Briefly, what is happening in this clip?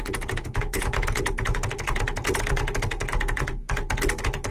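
Typing on a Sanyo MBC-3000 keyboard with rare first-generation Fujitsu leaf spring clicky switches.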